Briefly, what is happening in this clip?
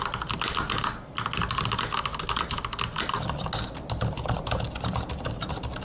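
Fast typing on fully lubricated Marspro mechanical keyboards: a dense run of keystroke clacks with no spring ping, the mark of the full switch lubrication.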